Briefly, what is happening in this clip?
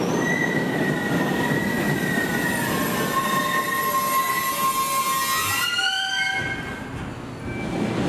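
MBTA Red Line subway train rumbling along the rails through the station.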